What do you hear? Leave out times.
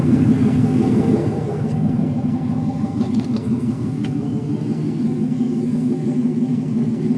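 Exhaust of a 1996 Chevrolet Camaro Z28's LT1 V8 idling steadily through a muffler delete, the catalytic converters kept and straight pipes run to the chrome tips.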